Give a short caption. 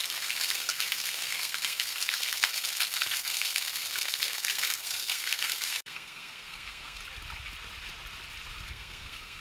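A tall single-jet fountain's water falling back and splashing onto a paved basin: a steady, crackling hiss like heavy rain.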